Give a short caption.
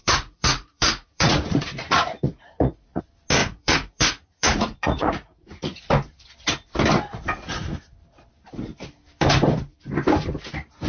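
Hatchet repeatedly chopping and splitting firewood.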